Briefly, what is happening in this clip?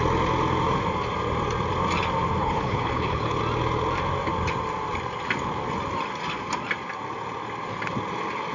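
Kubota M6040SU tractor's diesel engine running steadily under load as it pulls a disc plough through wet soil, growing fainter as the tractor moves away.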